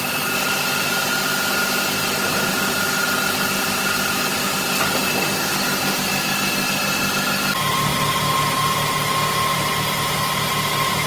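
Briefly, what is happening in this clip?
Steady drone of a running workshop motor, with a few fixed tones over a noise floor.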